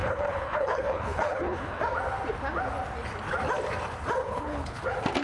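Dogs yipping and whining as they play, in many short high calls, some sliding in pitch, over a steady low rumble.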